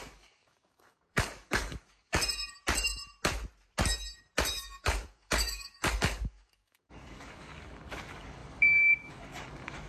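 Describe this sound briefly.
Rapid gunfire in quick pairs and triples.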